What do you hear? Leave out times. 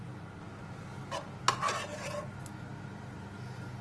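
A metal spoon scraping and clinking against a frying pan and plates as caramelised plums are spooned out, in scattered sharp knocks and short scrapes. A steady low hum runs underneath.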